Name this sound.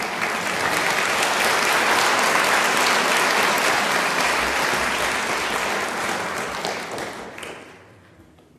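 audience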